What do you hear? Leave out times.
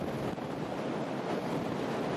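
Wind blowing across the camera microphone.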